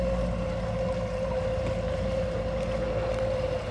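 An engine drones steadily under a light hiss, its tone sinking slightly in pitch and dying away just before the end.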